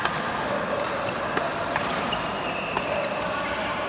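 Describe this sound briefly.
Badminton rackets hitting shuttlecocks.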